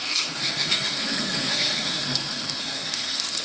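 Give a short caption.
Water from a garden hose spraying hard onto a tractor's engine, radiator and tyres.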